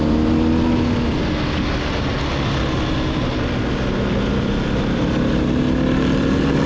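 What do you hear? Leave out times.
BMW R1250GS's boxer twin through an SC-Project SC1-R GT slip-on exhaust, heard from the rider's seat under way, its note rising and falling several times as the throttle is opened and closed.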